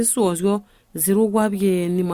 Chinonge, Binga, Zimbabwe - Banene, how did you used to weave those baskets...
Eunice asks her grandmother about how the BaTonga women used to weave the large, heavy-duty baskets. Banene describes how to prepare the Malala leaves (Palm leaves) for the weaving. These baskets are used by BaTonga women in the field work.